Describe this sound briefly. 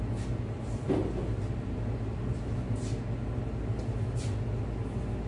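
Steady low machine hum in a garage workshop.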